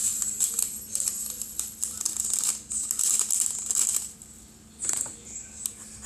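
Tiny diamond-painting beads poured from their packets into small ceramic ramekins: a dense rattle of many small clicks in bursts, heaviest about two and a half to three and a half seconds in, thinning to scattered clicks near the end.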